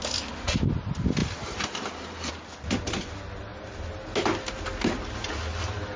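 Cardboard parcel handled on a motorcycle seat: scattered light knocks, taps and rustles, with the sharpest knocks about a half, one, two and a half, four and four and a half seconds in.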